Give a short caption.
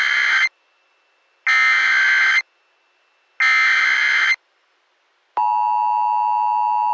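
Emergency Alert System alert tones.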